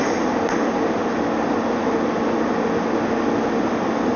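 TIG welding arc burning on thin-wall 4130 chrome-moly tubing at about 65 amps, a steady even hiss-buzz. A single sharp click about two-thirds of a second in.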